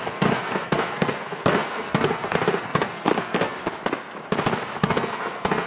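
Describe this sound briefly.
Aerial fireworks display.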